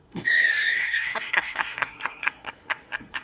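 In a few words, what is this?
laughter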